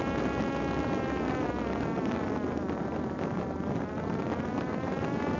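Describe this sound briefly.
Parrot Disco fixed-wing drone's electric motor and rear propeller whining steadily in flight, picked up by the onboard camera with wind rushing over the microphone.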